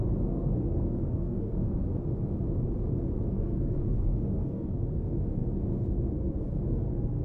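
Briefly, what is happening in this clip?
Steady low road and tyre rumble heard inside the cabin of a Lexus RX 450h at highway speed.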